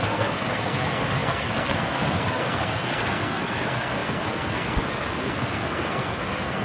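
Steady rush of a rainforest creek cascading into a pool, an even wash of water noise. A single light knock about five seconds in.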